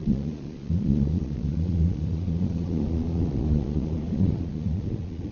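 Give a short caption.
Steady rain hissing.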